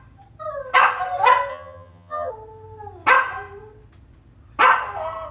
Sound effects > Animals
This is the sound of a 10 year-old small, male Poodle/Chihuahua mix that is whining. Another dog can be heard sympathetically whining periodically.